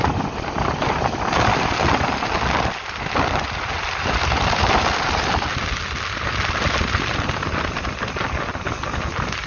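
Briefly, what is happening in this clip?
Small choppy sea waves washing and splashing against a rocky shore, the wash swelling and easing, under a steady low rumble of wind buffeting the microphone.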